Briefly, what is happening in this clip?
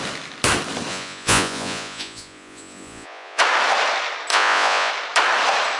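Springfield Armory 1911-pattern semi-automatic pistol firing.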